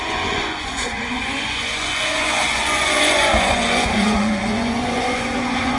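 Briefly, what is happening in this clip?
Drift car's engine revving up and down through a corner, its tyres screeching as they spin.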